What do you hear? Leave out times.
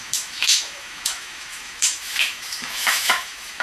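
Small scissors of a folding multi-tool snipping through heat shrink tubing.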